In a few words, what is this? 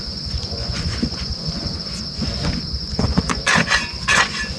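knocking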